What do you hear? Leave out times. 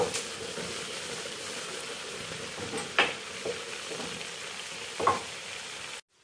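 Beignet dough sizzling as it deep-fries in hot oil in a pan, with a few sharp knocks scattered through.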